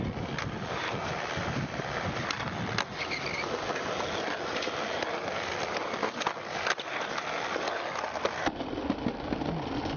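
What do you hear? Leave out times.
Skateboard wheels rolling over concrete with a steady grinding hum, broken by frequent sharp clacks and knocks of the board hitting the ground.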